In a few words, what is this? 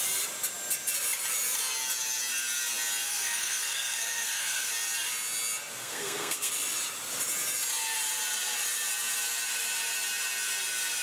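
angle grinder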